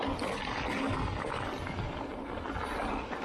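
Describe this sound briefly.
Mountain bike riding down a rocky enduro trail: a steady rush of tyre and wind noise with many small knocks and rattles as the wheels run over stones.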